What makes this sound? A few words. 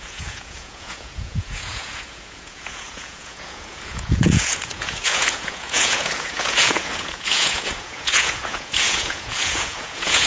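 footsteps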